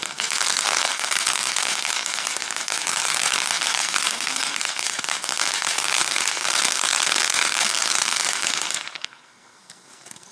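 Weco 'Monster' firework fountain spraying, with a dense, fast crackle of many small pops over a hiss. It dies away quickly about nine seconds in, leaving only a faint background.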